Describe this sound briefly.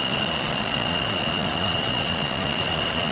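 F-16 fighter jet engine running at low power while taxiing: a steady high-pitched whine over an even rushing noise.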